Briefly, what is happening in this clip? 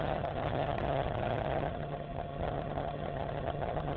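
Motorcycle engine running steadily while riding along at road speed, under an even rush of wind and road noise on the onboard microphone.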